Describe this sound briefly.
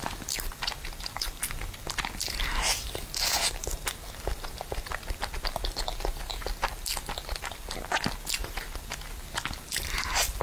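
Close-miked biting and chewing of a soft rolled pancake with a crispy pork floss filling: wet mouth clicks with a few louder crunchy bites.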